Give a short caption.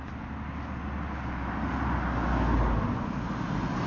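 A road vehicle passing close by.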